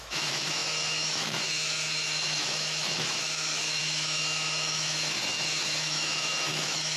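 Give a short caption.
A rake dragging and spreading wood-chip mulch in short, irregular scraping strokes.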